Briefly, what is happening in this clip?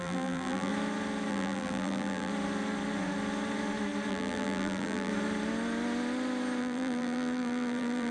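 Emax 2204 2300kv brushless motors of a BPQ270 quadcopter spinning HQ6045 props, heard through its onboard camera: a steady buzzing whine whose pitch rises and falls with throttle.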